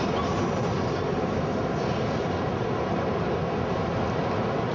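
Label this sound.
city noise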